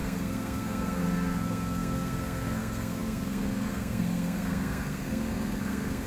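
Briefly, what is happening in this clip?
Steady low hum with a few low tones that shift slightly in pitch, and no distinct knocks or impacts.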